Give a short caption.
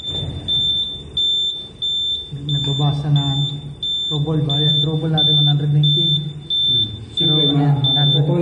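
Notifier NFS-3030 fire alarm control panel's built-in sounder beeping at a high pitch in an even, repeating pulse, the panel's signal of a trouble condition, with voices talking over it.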